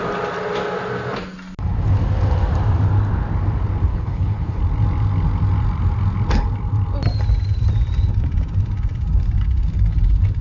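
Wind buffeting the microphone of a camera on a moving bicycle, with road rumble: a loud, steady low rumble. Before it, a steady hum of several tones cuts off suddenly about one and a half seconds in.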